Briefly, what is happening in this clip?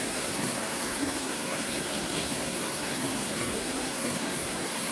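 Tall waterfall plunging into a rock pool.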